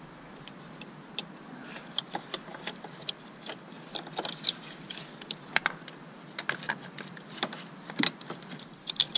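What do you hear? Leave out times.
Scattered, irregular light clicks and taps of small parts and tools being handled during engine repair work.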